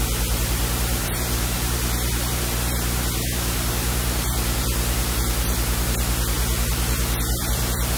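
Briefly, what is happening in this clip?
Steady hiss with a low electrical hum underneath, a constant noise floor with no other sound standing out.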